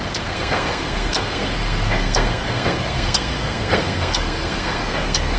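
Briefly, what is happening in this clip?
Wind-up alarm clock ticking steadily. A few louder knocks stand out among the ticks.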